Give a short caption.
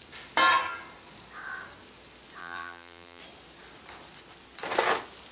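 Raw banana slices shallow-frying in oil in a pan, sizzling, with wooden sticks knocking and scraping against the pan as the slices are turned.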